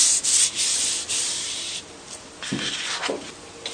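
Hand rubbing a sheet of paper over a gel printing plate to burnish the print, a quick run of back-and-forth hissing strokes that stops a little past halfway through. After that only a few faint paper sounds follow.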